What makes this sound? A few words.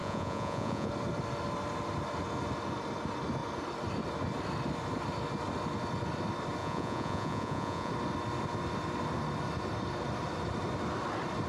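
electric motorbike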